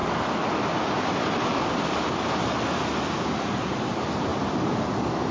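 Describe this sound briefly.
Ocean waves breaking on the shore in a steady rush.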